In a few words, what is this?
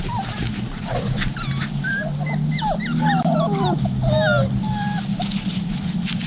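puppy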